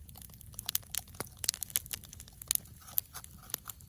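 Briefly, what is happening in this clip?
Wood campfire crackling with irregular sharp pops over a low steady rumble.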